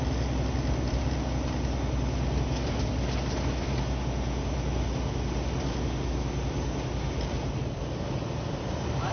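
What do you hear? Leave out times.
Vehicle engine droning low with road and tyre noise, heard from inside the cab while driving.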